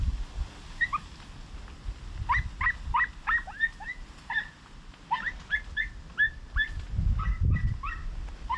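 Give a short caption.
Podenco puppies giving short, high-pitched yips again and again, over a low rumble of wind on the microphone.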